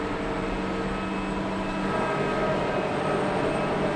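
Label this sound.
farm machinery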